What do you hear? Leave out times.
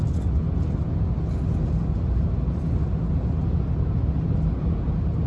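Steady low rumble of a car travelling at highway speed: tyre and engine noise on the road.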